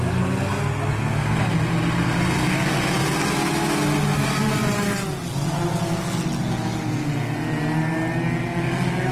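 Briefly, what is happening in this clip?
A field of IMCA Sport Compact race cars, their four-cylinder engines revving around a dirt oval, pitch rising and falling as the cars accelerate, lift and pass.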